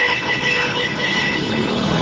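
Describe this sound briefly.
Busy city street traffic.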